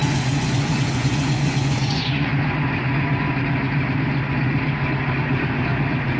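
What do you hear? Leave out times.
1979 Pontiac Trans Am's big-block Pontiac V8 running at a steady idle.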